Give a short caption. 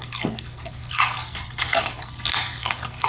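Dogs crunching and chewing pieces of raw yellow carrot: irregular sharp crunches, coming in quick clusters at times.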